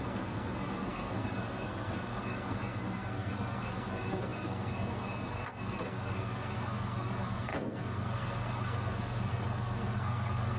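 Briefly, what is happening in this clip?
Diesel locomotives of a Florida East Coast freight train approaching and passing close, a steady low engine rumble that grows louder over the first two-thirds.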